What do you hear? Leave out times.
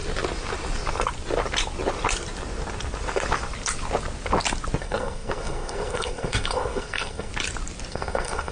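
A person eating close to a clip-on lapel microphone: chewing and biting food, with many sharp wet mouth clicks and smacks throughout.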